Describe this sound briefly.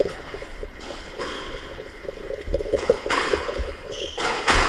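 A squash ball being struck with a racket and smacking off the court walls.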